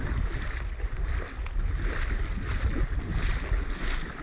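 Wind buffeting the microphone over the lapping and splashing of water around a small boat moving slowly across a lake.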